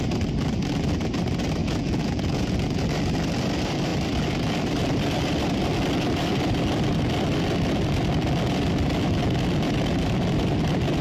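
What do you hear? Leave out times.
Mascletà firecrackers going off in one continuous, dense barrage of bangs that blur into a roar, loud enough to overload the phone's microphone.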